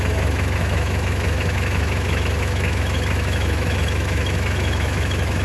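An engine idling steadily with a low, even drone.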